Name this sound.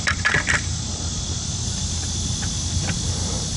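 insects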